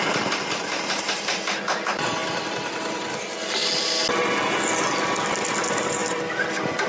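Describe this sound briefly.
Band saw running and cutting through small wooden blocks, with a steady motor hum and blade noise.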